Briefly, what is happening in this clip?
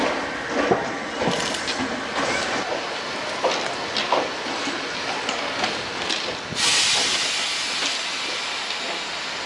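Railway depot ambience with scattered knocks and clatter.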